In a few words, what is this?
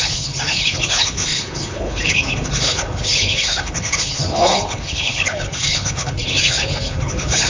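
bird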